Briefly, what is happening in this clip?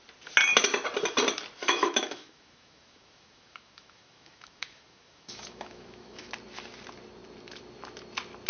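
Small jars, bottles and paper packets clinking, knocking and rustling as they are handled and packed into a soft bag.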